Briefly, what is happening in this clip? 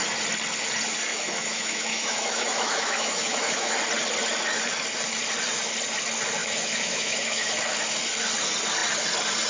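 Waterjet cutter's high-pressure jet cutting a metal panel: a loud, steady hiss over a low hum.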